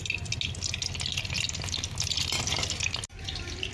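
Hot oil in a kadhai sizzling and crackling as tomato pakoras deep-fry, a dense fine crackle. It cuts out abruptly about three seconds in, then carries on more faintly.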